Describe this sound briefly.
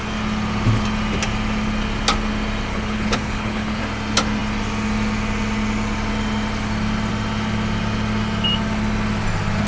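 Tractor engine running steadily while pulling a round baler in the hay field.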